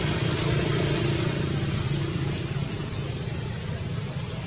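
A low, steady engine rumble, like a motor vehicle running nearby, easing off slightly in the second half.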